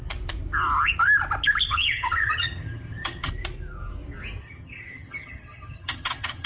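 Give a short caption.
White-rumped shama singing: loud warbling phrases with gliding whistled notes, broken up by quick runs of harsh clicking rattles, the 'kretekan' call. The bursts come in several spells with short pauses between them.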